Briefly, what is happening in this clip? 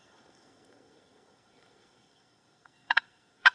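Turkey calling.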